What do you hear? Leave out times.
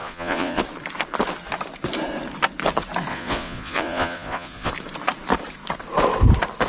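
Footsteps on a stony mountain trail, with trekking-pole tips clicking on rock, in a quick, uneven patter.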